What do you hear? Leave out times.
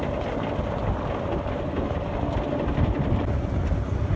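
John Deere W70 combine harvester running while it cuts wheat: steady engine and threshing-machinery noise.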